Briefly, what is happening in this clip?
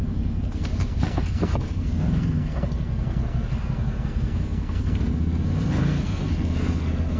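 Can-Am Maverick Sport side-by-side's 100 hp Rotax V-twin engine running under way from the cockpit.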